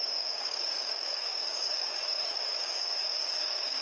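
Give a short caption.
Night chorus of crickets: a steady, unbroken high-pitched trill over a soft hiss of other insects.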